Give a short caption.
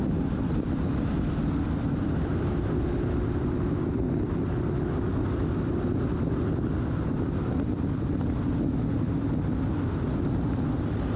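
Motorcycle engine running at a steady cruising speed, heard under a constant rush of wind and road noise on the bike-mounted camera's microphone.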